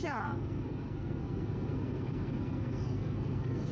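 A steady low rumble of background noise, with a voice briefly drawing out a falling syllable at the start.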